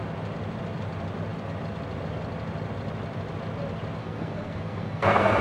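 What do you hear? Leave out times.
Heavy-duty pickup truck engine idling with a steady hum.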